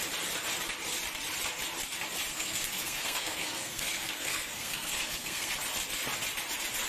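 Heavy downpour mixed with hail: a loud, steady hiss of rain on concrete, thick with the quick patter of drops and hailstones striking.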